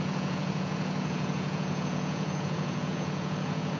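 Fire truck's diesel engine running steadily: a constant low drone with no change in pitch.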